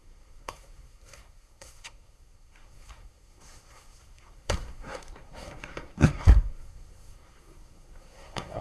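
Handling noise from a carbine being put away and the next one picked up: fabric rustling and small clicks, with two heavier thumps about five and six and a half seconds in, the second one the loudest.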